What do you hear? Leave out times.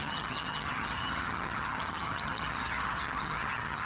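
Small birds chirping and singing over a steady outdoor background hiss.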